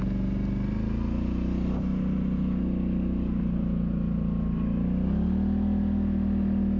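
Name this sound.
ATV engine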